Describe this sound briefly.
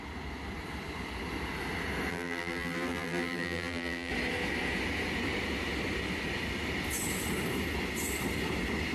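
Freight train of grain wagons hauled by a Class 193 Vectron electric locomotive passing close by. It grows steadily louder as it comes near, and wheels clatter rhythmically over the rail joints as the wagons roll past.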